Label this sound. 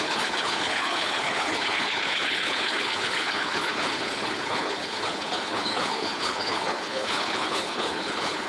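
freight train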